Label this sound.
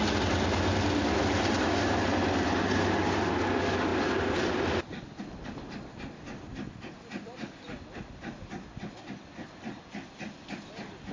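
locomotive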